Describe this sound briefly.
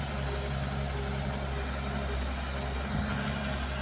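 Kobelco excavator loading soil into a dump truck: heavy diesel engines running steadily.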